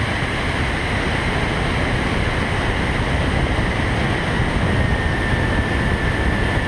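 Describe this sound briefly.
RC model airplane's motor and propeller running with a steady high whine under heavy wind rush, heard from a camera riding on the plane.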